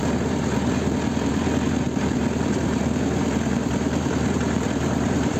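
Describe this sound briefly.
Leyland tractor's diesel engine running steadily under way, heard from the driver's seat close to the engine, with no change in speed or load.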